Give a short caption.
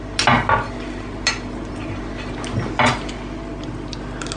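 Metal spoon and fork clinking and scraping against a ceramic bowl, about half a dozen separate sharp clinks at irregular intervals.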